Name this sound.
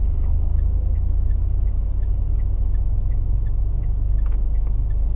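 car engine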